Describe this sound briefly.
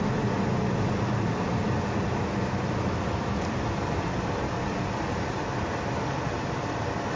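Car engine and tyre noise heard from inside the cabin, a steady hum that gradually dies down as the car slows to a stop.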